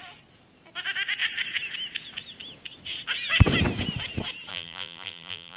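Comic ringtone played through a phone's small speaker: a fast run of high squeaky chirps that warble up and down, starting about half a second in, with a louder, lower burst about two-thirds of the way through.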